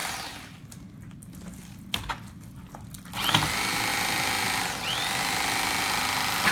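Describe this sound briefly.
Electric fillet knife running with a steady whine as it slices the skin off a northern pike fillet. It runs in three stretches.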